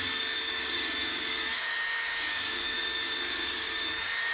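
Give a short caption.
Cordless Milwaukee M12 drill boring into a cast-iron side-valve Ford cylinder head, drilling the holes for a metal-stitching lock across a crack.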